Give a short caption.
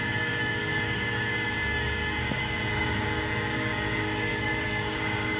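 CNC turret lathe running with its spindle turning a steel bar in the chuck, a steady machine hum and whine made of several constant tones.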